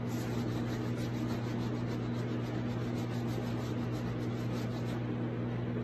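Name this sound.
rag rubbing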